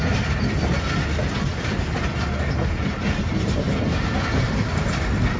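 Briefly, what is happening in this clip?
Fareed Express passenger train running on the track, heard from a coach window: a steady rumble of wheels on rails with light clatter.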